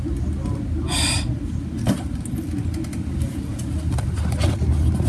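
Several ceiling fans running together: a steady low hum and air rush with scattered light ticks and clicks, and one brief higher-pitched sound about a second in.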